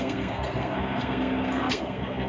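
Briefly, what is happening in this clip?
Heavy construction machinery, a piling rig and a concrete mixer truck, with their diesel engines running steadily.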